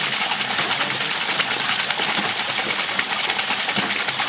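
Bicycle chain running over a chainring on a homemade generator: a steady whirring hiss with fine rapid clicking.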